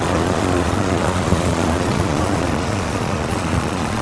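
Steady wind rushing and buffeting on the microphone, with a low rumble.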